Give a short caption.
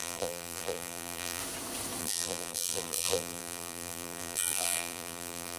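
A spatula scraping and knocking against a pan while bottle gourd, pork and greens are stir-fried, over a steady sizzle.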